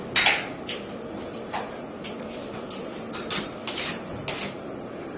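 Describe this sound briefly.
Electric hand drill working stainless steel railing fittings in short bursts.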